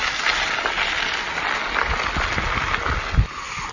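Bicycle tyres rolling over a dirt trail, a steady gritty hiss, with wind rumbling on the microphone. A single sharp knock about three and a half seconds in.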